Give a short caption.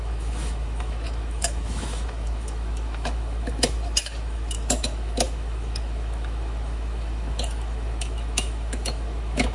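Scattered light metallic clicks and ticks of an adjustable wrench and a cam bearing install tool being handled on a Shovelhead engine case.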